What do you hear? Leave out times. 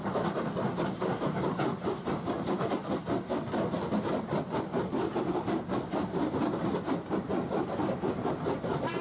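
Steam locomotive hauling a train of coaches, its rapid exhaust beats growing louder as it approaches and passes close by, with steam hiss and the clatter of coach wheels over the rail joints.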